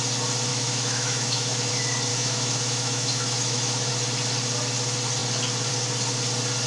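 Kitchen range hood fan running with a steady low electric hum.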